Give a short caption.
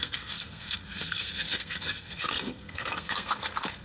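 Hands handling a cardboard watch box and its paper and card packaging: scattered rustles, taps and light knocks.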